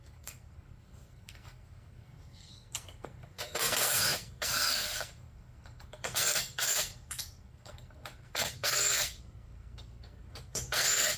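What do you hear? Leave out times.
Cordless power tool spinning out a golf cart engine's cylinder head bolts in about eight short bursts, each spinning up and winding down. The bolts come out easily because they have lost their torque over time.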